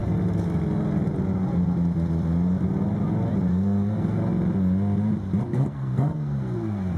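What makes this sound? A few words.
drag car engine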